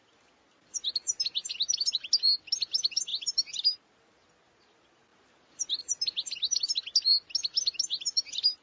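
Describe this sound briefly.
European goldfinch singing.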